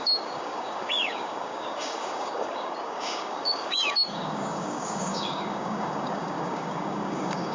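Eurasian wigeon drakes whistling from a flock on the water: a few short high whistles and two calls that fall in pitch, about a second in and about four seconds in, over steady background noise.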